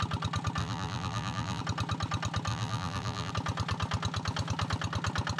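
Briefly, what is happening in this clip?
Kubota RD 85 single-cylinder diesel engine of a Quick G1000 Boxer two-wheel hand tractor running steadily under load while pulling a moldboard plough through dry paddy soil, with a fast, even firing beat.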